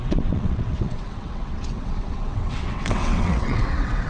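Steady low rumble inside a parked car's cabin, with a few brief knocks and rubs about three seconds in as a hand handles the dashboard camera.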